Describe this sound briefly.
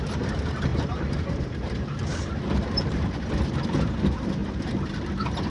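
Engine and road rumble inside the cab of a moving vehicle, with short horn toots.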